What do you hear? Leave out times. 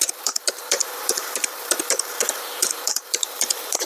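Typing on a computer keyboard.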